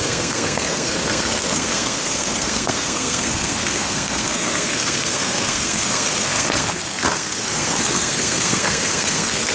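A creek swollen by heavy rain, a steady rushing hiss of water, with a couple of short knocks about six and a half seconds in.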